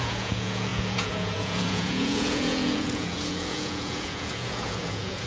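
An engine runs steadily, its pitch rising and wavering for about a second around two seconds in, with a few light clicks and knocks.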